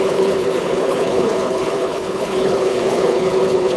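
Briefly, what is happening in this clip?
Honeybee colony humming, heard from inside the hive: a steady drone of several held pitches, with a higher tone that comes and goes.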